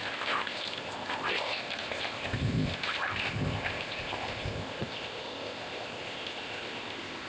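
Outdoor riverbank ambience: a steady hiss with scattered faint chirps and ticks, and low rumbling gusts of wind on the microphone about two to three and a half seconds in. A single sharp click comes a little later, and the sound cuts off suddenly near the end.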